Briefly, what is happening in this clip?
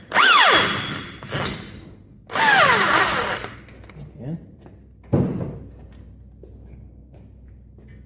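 Hand-held corded electric drill boring out an oil gallery plug in an air-cooled VW engine case.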